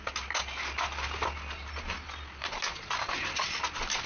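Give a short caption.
Scissors cutting through a sheet of paper with drinking straws glued onto it: a run of sharp, irregular snips.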